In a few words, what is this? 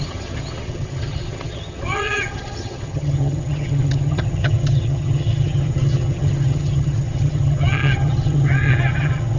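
bird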